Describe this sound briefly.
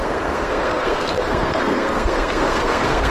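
Steady rush of flowing creek water.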